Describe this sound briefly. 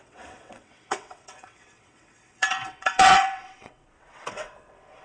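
Small stainless-steel ultrasonic cleaner being handled: scattered light clicks and metal clinks.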